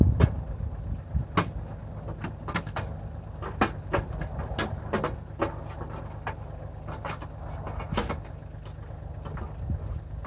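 Kioti CK2610 compact tractor's three-cylinder diesel engine idling steadily, with irregular sharp clicks and knocks over it, a few each second.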